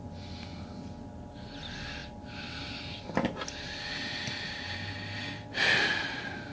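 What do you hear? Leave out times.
A person breathing through the nose close to the microphone while hand-working paracord, over a steady low hum.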